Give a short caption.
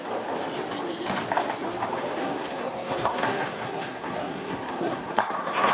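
Bowling alley din: balls rolling and pins clattering on many lanes.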